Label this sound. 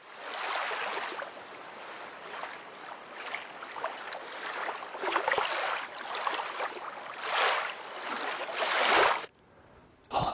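mouth sounds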